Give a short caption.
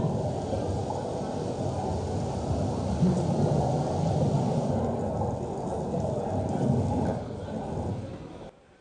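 Soundtrack of an underwater scuba-diving video played through a room's loudspeakers.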